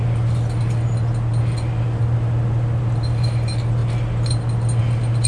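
Steady low hum of a running machine, constant throughout, with faint light clicks and jingles from about halfway in.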